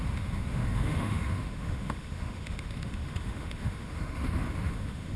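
Wind noise on the microphone, with a few faint ticks from the spinning reel and rod while a hooked fish is played at the surface.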